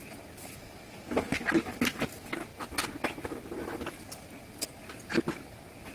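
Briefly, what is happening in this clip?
Thin wooden pieces of a 3D puzzle house being handled and pressed together by hand.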